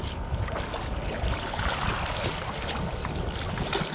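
Small waves lapping against paddleboard hulls, with wind rumbling on the microphone. A short, sharp noise comes about four seconds in.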